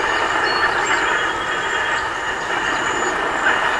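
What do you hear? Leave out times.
Steady outdoor background noise, like a distant hum of traffic.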